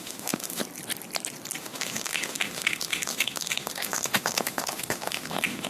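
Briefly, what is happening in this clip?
A cat eating soft homemade tuna cake from a ceramic dish, heard close up: a quick run of small wet chewing and lapping clicks, with brief pauses.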